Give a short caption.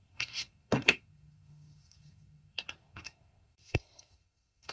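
Engine parts and hand tools being handled: irregular clinks, knocks and scraping.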